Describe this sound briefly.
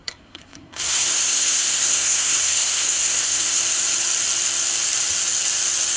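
Cordless electric screwdriver with a 2.0 mm hex bit running on the screws of an RC crawler's plastic C-hub, in three long runs, each spinning up to a steady whine and winding down.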